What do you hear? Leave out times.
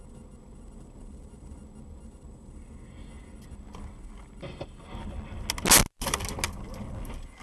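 Road and engine noise inside a car driving on a snowy road, with a few knocks.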